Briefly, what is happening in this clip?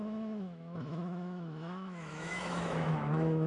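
Skoda Fabia R5 rally car's turbocharged four-cylinder engine running at high revs as the car passes at speed.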